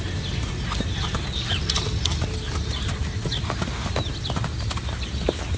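Hooves of a mare and her young foal walking on straw-covered dirt: soft, irregular hoofbeats.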